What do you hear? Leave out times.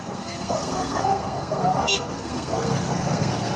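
Busy road traffic.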